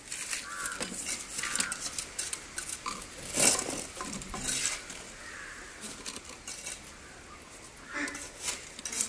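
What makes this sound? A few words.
hacksaw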